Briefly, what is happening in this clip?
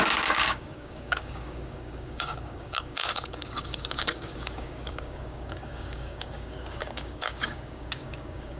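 Phone being handled and repositioned: scattered clicks, knocks and light clinks.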